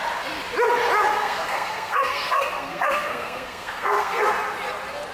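A dog barking: about seven sharp, loud barks, mostly in pairs, over a few seconds, with a steady hum of the hall behind.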